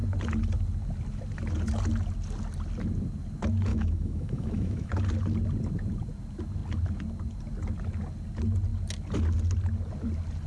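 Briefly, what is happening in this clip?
Sea-Doo personal watercraft's engine running at idle, a steady low hum, with short knocks and splashes now and then.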